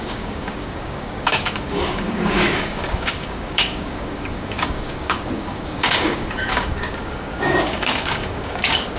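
Scissors snipping through the thin plastic wall of a used mineral-water bottle to cut out a hole. There are irregular sharp snips and plastic crackles, about six of them, a second or two apart.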